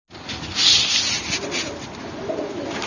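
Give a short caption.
Uzbek pigeons cooing faintly, a few low coos coming and going.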